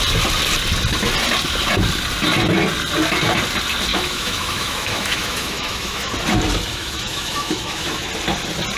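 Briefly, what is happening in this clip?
Water spraying and splashing out of an old water heater being drained, steady throughout.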